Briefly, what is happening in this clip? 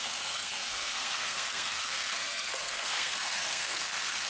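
Chicken pieces and curry paste sizzling in a wok, stirred with a spatula.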